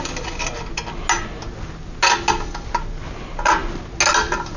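Metal wrenches clinking against nuts and bolts as they are tightened on a steel handle frame: about half a dozen sharp metallic clicks, irregularly spaced, some in quick pairs.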